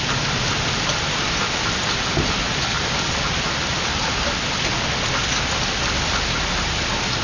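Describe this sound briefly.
Steady rain falling: an even hiss, with a few sharper drop ticks here and there.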